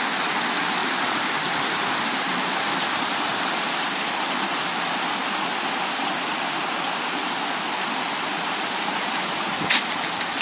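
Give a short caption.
A fast, shallow woodland stream rushing over stones and shingle, a steady even rush of water.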